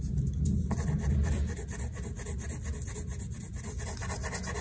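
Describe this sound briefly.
Wax crayon rubbed back and forth on paper in steady coloring strokes, a quiet continuous scratching.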